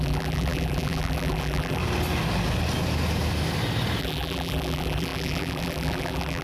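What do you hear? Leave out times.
Diesel engine of a Mercedes-Benz tractor unit running steadily at low revs as the truck manoeuvres slowly in reverse toward a trailer for coupling. A few brief sharp high sounds come and go over it.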